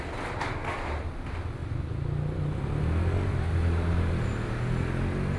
walking on the Road, Various shops voices, Traffic Sound
Please turn up the volume a little. Binaural recordings, Sony PCM D100+ Soundman OKM II
Taipei City, Taiwan, 15 April 2014